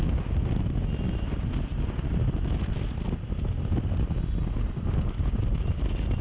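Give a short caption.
Wind rushing over the microphone together with the Hero Xpulse 200's single-cylinder engine while riding in city traffic.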